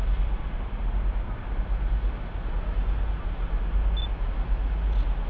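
Steady low rumble of outdoor railway-station background noise, with one short high beep about three and a half seconds in.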